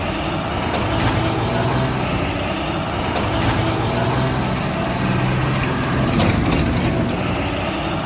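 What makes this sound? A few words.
truck engine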